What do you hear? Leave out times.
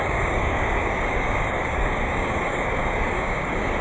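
A cup of ammonium nitrate fertilizer burning and smoking, giving off a steady rushing hiss that slowly fades.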